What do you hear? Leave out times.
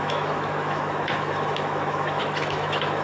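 A steel spatula stirring chicken in thin gravy in a stainless-steel pan.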